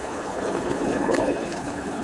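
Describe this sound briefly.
Military helicopter flying overhead.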